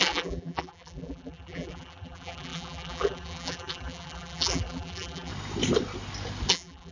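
Backhoe loader's tractor engine running steadily while the backhoe bucket digs into broken concrete and brick rubble, giving several sharp clanks and scrapes of steel on rubble, the loudest near the end.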